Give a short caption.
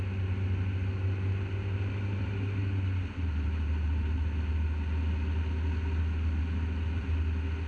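A car driving, heard from a camera mounted on its hood: a steady, muffled low drone of engine and road noise.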